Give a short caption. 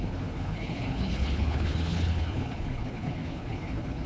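Diesel air heater starting up on a drained battery reading about 8.6 volts.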